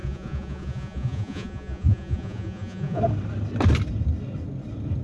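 An engine idling with a steady low hum, broken by two sharp knocks, one about one and a half seconds in and a louder one about three and a half seconds in.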